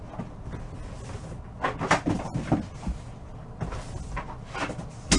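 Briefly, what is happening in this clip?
Irregular knocks, taps and thuds of objects being handled and set down in a small room, about a dozen spread through the stretch with quiet gaps between.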